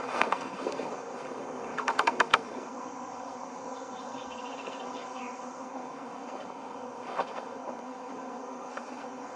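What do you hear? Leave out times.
Steady buzzing hum of flying insects in summer woodland.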